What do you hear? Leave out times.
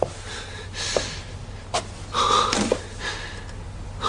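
A man panting heavily.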